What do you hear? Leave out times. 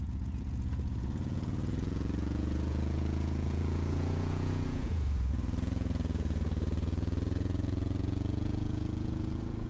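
Air-cooled VW flat-four engine in a tracked snowcat driving off and past.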